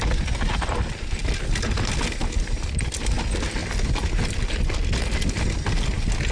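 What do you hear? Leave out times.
Mountain bike descending a rocky dirt trail at speed: tyres crunching over gravel and rocks and the bike rattling with frequent irregular knocks, over a steady low rumble of wind on the microphone.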